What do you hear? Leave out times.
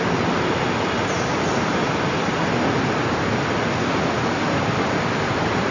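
A steady rushing noise, even and unchanging like running water or a fan.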